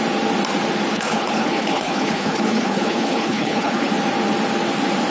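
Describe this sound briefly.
Scattered light clicks and taps of acrylic panels being slotted and pressed together by hand, over a steady machine hum with a few constant tones.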